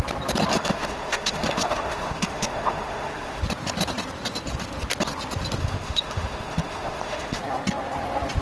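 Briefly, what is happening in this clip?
Manual earth auger being worked in a post hole in stony ground: irregular sharp clicks and knocks, a few much louder than the rest, as the auger goes hard against stones in the soil.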